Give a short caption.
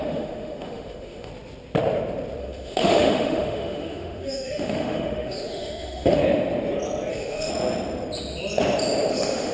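Padel rally.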